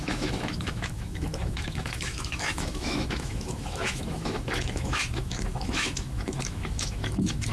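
Close-miked eating sounds: noodles in spicy sauce being slurped and chewed, with wet mouth smacks and clicks scattered throughout and a few longer slurps.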